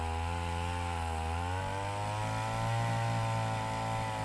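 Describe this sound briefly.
Backpack brush cutter's engine driving a chainsaw-bar attachment, cutting into a coconut palm trunk. The engine runs under load without a break, its pitch wavering up and down as the chain bites.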